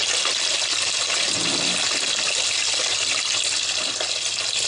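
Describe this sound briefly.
Tap water pouring in a steady stream into a metal basin of tilapia being rinsed.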